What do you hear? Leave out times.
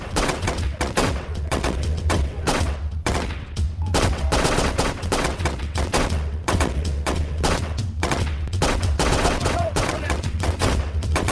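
A shootout.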